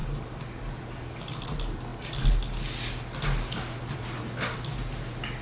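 Light typing on a computer keyboard: scattered soft key clicks over a faint steady low hum.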